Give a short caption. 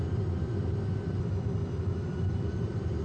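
Steady low rumble of engine and airflow noise in an Airbus A320 cockpit on final approach, with faint steady high whines above it.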